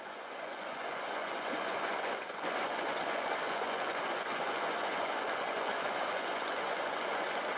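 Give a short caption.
Shallow mountain stream rushing over a rocky riffle.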